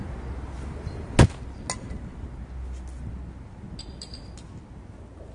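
Fishing magnet giving a sharp metallic clang about a second in, followed by a smaller click and a few faint metallic ticks.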